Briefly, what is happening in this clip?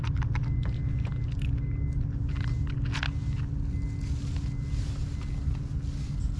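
Steady low rumble of wind on the microphone.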